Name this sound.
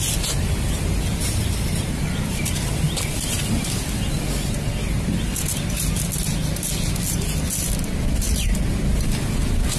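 food preparation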